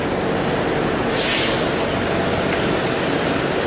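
Passenger train standing at a station, heard from a carriage doorway: a steady mechanical hum from the train's running equipment, with a brief hiss of air about one and a half seconds in.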